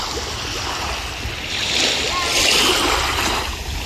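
Small waves lapping gently on a calm sea beach, a soft steady wash that swells a little about halfway through.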